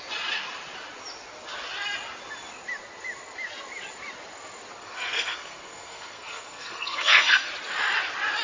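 Small birds chirping and calling: a quick run of short, high chirps about two and a half seconds in, and louder, rougher bursts of calls about five and seven seconds in.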